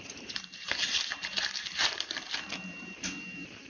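Foil wrapper of a hockey card pack crinkling and crackling as it is torn open by hand, with the cards inside being handled. The rustle runs dense for about three seconds, with a couple of sharper rips, then dies down near the end.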